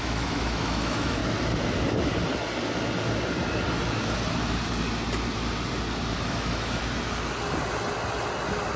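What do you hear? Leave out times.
Outdoor condensing unit of a 1989 Carrier TECH2000 38YG heat pump running, with its original Tecumseh compressor and the condenser fan giving a steady low hum under rushing air.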